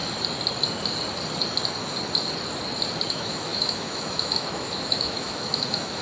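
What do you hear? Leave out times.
Tropical insects chirping in a steady pulsing chorus over an even rushing hiss like flowing river water.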